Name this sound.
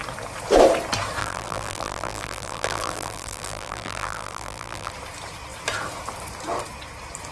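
simmering curry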